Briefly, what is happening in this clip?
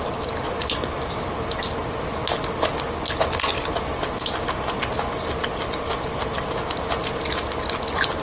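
Close-up chewing of hairy cockles, bitten carefully to feel for grit, with small sharp clicks of shell scattered through. A faint steady hum runs underneath.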